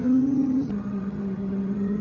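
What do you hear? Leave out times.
Arctic Cat snowmobile engine running at a steady cruising note while riding.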